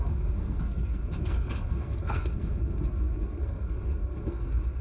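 Steady low rumble of an Amtrak passenger train running at speed, heard from inside the passenger car, with a few short clicks and rattles between one and two and a half seconds in.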